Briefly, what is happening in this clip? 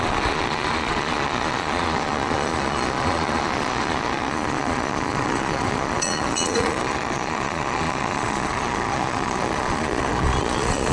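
Truck-mounted crane's diesel engine running steadily.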